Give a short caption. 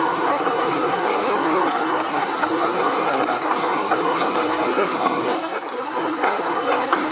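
Komatsu PC78MR-6 compact excavator's diesel engine running steadily with a constant hum while the machine travels on its tracks. High squeaks and clicks come and go.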